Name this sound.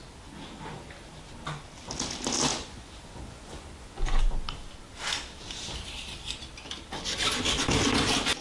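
hand tool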